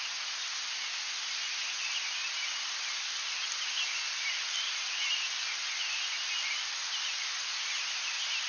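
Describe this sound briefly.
Steady rain falling on forest foliage, with scattered sharp drop ticks. A high, wavering animal chorus swells and fades in the background.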